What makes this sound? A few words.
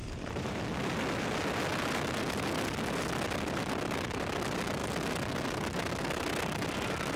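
wind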